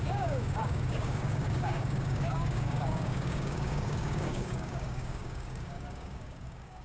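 A motor vehicle engine idling steadily close by, with scattered voices of people talking over it; the sound fades out near the end.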